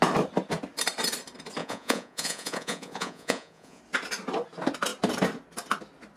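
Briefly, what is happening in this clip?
Hard plastic toolbox parts clattering as they are handled: the lids, latches and organizer bins of a Husky Connect rolling tool system, with runs of clicks and knocks in several bursts and quieter gaps between.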